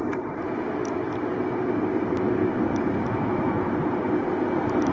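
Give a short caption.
Boeing 747-400 freighter's four jet engines climbing out after takeoff.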